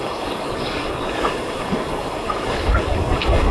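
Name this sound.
fly line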